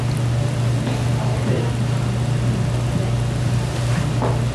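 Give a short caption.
A steady low hum of room background noise, with faint murmured voices now and then.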